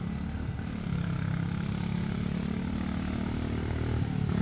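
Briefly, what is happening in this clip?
Turbocharged Gilson lawn tractor's Kohler engine running under throttle, its pitch rising and falling as it speeds up and slows.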